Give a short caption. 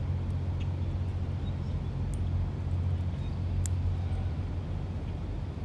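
Steady low background rumble with scattered sharp clicks from a female northern cardinal pecking and cracking seed close to the microphone.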